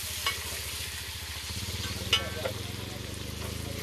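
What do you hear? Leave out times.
Bacon frying, with a steady sizzle. A few light clicks come through it.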